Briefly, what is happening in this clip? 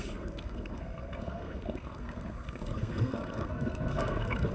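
Scuba breathing heard underwater.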